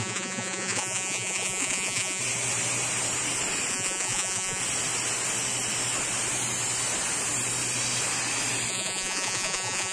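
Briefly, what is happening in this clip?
Loud, steady machinery noise from rock drilling: a portable diesel air compressor running alongside a compressed-air drill rig boring a hole for a self-drilling rock anchor, with a constant hum and a hiss of air.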